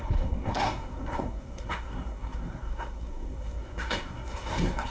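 Kittens playing on a hard floor, making scattered light knocks and clatters, the sharpest about a second in, over a faint steady hum.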